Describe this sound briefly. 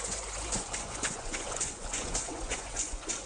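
Water sloshing and trickling in an open hole in lake ice, with many small clicks and crackles of ice throughout.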